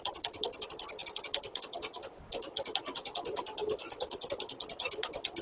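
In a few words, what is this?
computer mouse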